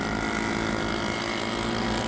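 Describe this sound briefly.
Engine and road noise heard from inside a moving car, with other traffic passing close by. It runs steadily.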